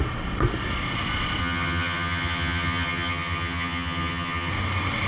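Sport motorcycle riding along at a steady speed: a steady drone of engine and wind noise, with a single sharp knock about half a second in.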